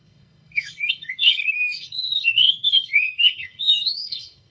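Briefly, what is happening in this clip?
Male oriental magpie-robin singing.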